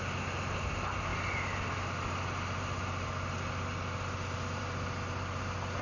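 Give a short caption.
Railway turntable slowly turning a C58 steam locomotive: a steady low hum with an even hiss over it.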